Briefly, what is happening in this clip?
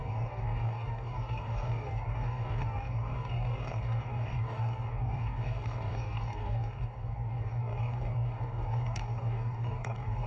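Steady wind rush and road rumble on a handlebar-mounted GoPro Hero 4 riding along on a bicycle over pavement, deep and unbroken.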